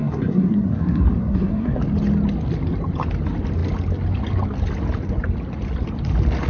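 Small waves lapping and splashing against the rocks at the water's edge, with a low steady hum under it for the first couple of seconds.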